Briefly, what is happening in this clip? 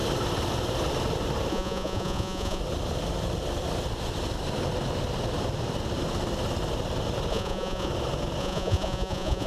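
Go-kart engine running at speed, heard from on board the kart over heavy wind and road noise.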